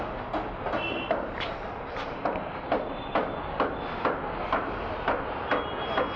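A steady run of sharp knocks, nearly two a second, evenly spaced, over a constant background of noise.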